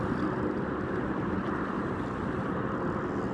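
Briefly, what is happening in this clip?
Steady drone of a jet ski's engine running out on the water.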